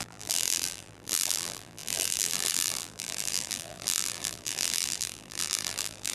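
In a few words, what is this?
tree climbing device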